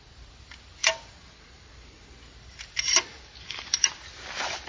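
Sharp metal clicks from a slingshot rifle's retractable twin-rod stock and mechanism being worked by hand: one about a second in, a short cluster near three seconds and another about four seconds in, followed by faint rustling.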